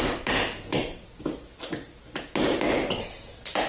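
A wooden mallet striking a tack remover about ten times in irregular sharp knocks, some in quick pairs, driving the blade under upholstery tacks to lift them out of a chair's wooden frame.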